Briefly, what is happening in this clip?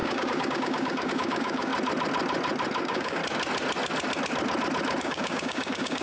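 Vintage single-cylinder air-cooled Petter diesel on a fifty-year-old dumper, running steadily with a fast, even beat of firing strokes just after a hand-cranked cold start, burning filtered waste chip-pan oil.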